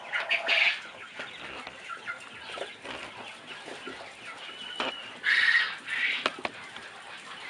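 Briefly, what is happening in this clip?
A flock of young chickens of mixed ages clucking and peeping steadily, with louder calls standing out several times.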